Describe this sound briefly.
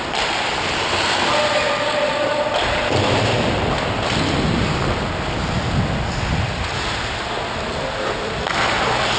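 Ice hockey skate blades scraping and carving the ice, with wind rushing over the microphone of a camera worn by the moving skater and a few sharp clicks.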